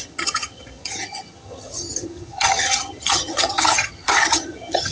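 A cardboard smartphone box and paper leaflets being handled: a run of quick rustles and knocks that grow busier about halfway through, with one sharp knock near the end.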